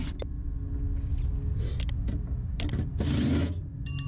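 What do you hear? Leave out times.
Milwaukee M12 cordless impact driver whirring in several short runs as it backs out the screws of an air-conditioner condenser's access panel, over a steady low hum.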